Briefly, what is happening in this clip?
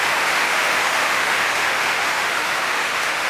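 Concert audience applauding.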